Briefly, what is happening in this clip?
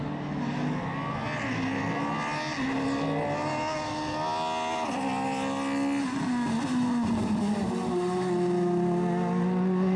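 Rally cars driven hard on a wet tarmac stage, their engines revving up and dropping back over and over through gear changes as several cars pass one after another, with more than one engine heard at once at times.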